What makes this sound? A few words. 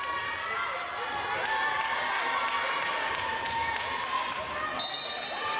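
whistle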